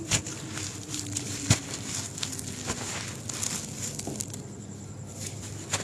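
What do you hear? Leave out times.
Hands squeezing and crumbling dry balls of sand and dirt: a grainy crunching and crackling with a few sharp cracks as clumps break apart, and crumbs and dust falling away.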